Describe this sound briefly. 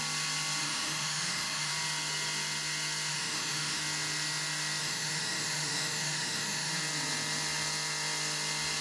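Tormach PCNC 1100 CNC mill cutting a metal part under flood coolant: steady whining spindle and drive tones over a hiss of coolant spray.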